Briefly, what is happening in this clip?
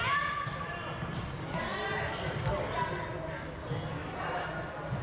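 Players calling out to each other in a large, echoing gym, over running footsteps and shoe squeaks on the hardwood court.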